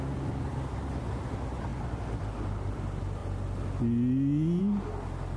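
Kawasaki Ninja ZX-14R's inline-four engine, fitted with a Yoshimura slip-on exhaust, running steadily on the move under wind and road noise. About four seconds in it revs up with a rising pitch for about a second, then drops off suddenly.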